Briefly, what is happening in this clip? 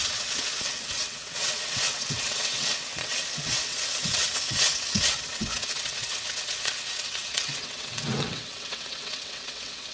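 Kimchi fried rice sizzling in a nonstick frying pan as it is stirred and scraped with a silicone spatula.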